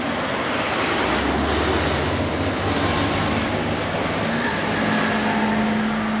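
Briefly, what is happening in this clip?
Bombardier CRJ700 regional jet's engines.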